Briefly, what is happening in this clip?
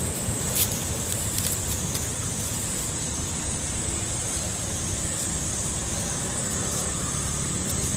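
Outdoor ambience: a steady high-pitched drone of insects over a constant low rumble, with a few faint clicks.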